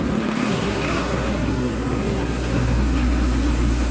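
Heavy truck's diesel engine running as it drives past, a steady low rumble over a haze of road and traffic noise.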